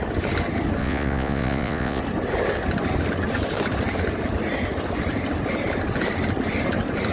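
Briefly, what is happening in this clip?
Wind buffeting the microphone over the steady rolling noise of a bicycle on a bridge deck.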